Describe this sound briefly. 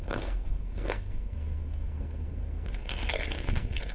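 Close-miked biting and chewing of crunchy food: irregular crisp crunches, with a few louder bites.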